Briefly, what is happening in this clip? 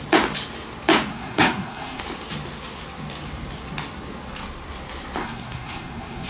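A kitten playing with a feather wand toy: irregular scuffs, taps and rustles as its paws and the feathered toy scrape and slap on the floor. The scuffling comes in flurries.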